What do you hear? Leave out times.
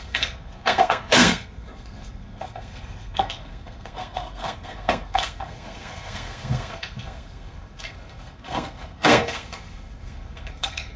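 Utility knife slitting open a plant pot and the pot being worked off the plant's root ball: scattered cracks, scrapes and clicks, with about half a dozen sharp, louder knocks spread through.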